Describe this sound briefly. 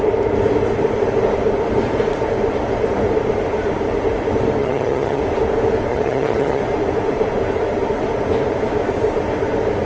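JR Hokkaido 733 series 3000 subseries electric train (motor car MoHa 733-3107) running between stations. It gives a steady rumble with a constant mid-pitched hum.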